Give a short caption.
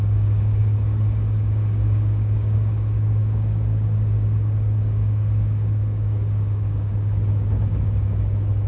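An aircraft pushback tug's engine running steadily as it pushes an airliner back, heard from inside the tug's cab as a loud low drone.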